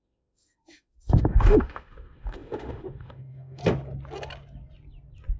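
A run of knocks and thuds, the loudest about one and a half seconds in and again near four seconds, over a faint low hum.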